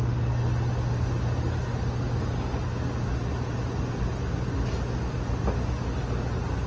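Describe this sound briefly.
Steady low mechanical hum over an even background rumble, with no change in pitch or level.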